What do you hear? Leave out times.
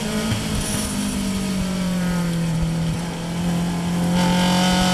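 Race car engine heard from inside the car, pulling hard at high revs with its pitch climbing.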